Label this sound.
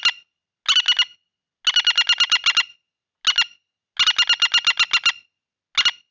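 woodpecker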